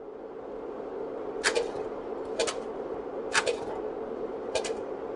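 Steady room hum fading in, with four sharp clicks, most of them doubled, about a second apart starting about one and a half seconds in.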